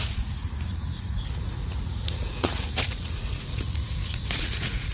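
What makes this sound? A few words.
insects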